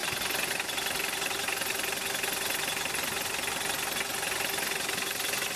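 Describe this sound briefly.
A 1989 Mitsubishi Pajero XL-Wide's four-cylinder turbo-diesel idling steadily, heard from close by in the open engine bay.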